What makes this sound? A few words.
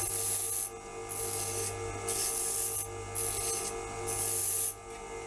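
bench grinder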